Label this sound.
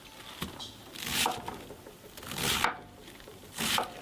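knife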